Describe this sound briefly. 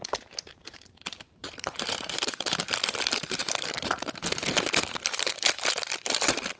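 Plastic fruit-snack pouches crinkling and rustling as they are handled and emptied into a bowl.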